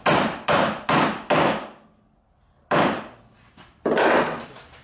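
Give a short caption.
Claw hammer tapping drawer front adjusters into their drilled holes in the back of a drawer front, driving them flush.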